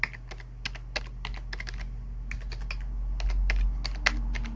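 Computer keyboard keys being typed in an irregular run of quick clicks as a password is entered, with a low steady hum underneath.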